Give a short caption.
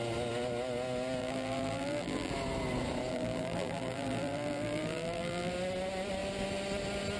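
Rotax Max 125cc two-stroke kart engine at racing revs, heard onboard. Its pitch drops as the driver lifts off for corners and climbs in long pulls on the straights.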